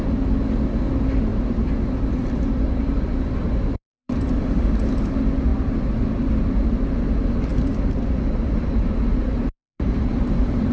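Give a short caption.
Loud steady rumble and hum of background noise, broken by brief dead silences where short clips are spliced together.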